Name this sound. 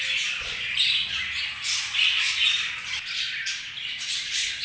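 budgerigar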